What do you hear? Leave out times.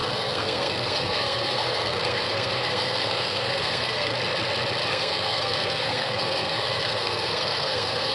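Steady rush of wind and tyre noise picked up by a camera riding on a road bike at speed in a group of cyclists, even and unchanging throughout.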